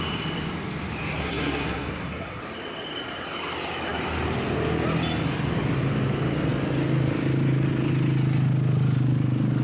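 Busy street traffic of passing motorbikes and cars, with an engine running close by that grows louder through the second half.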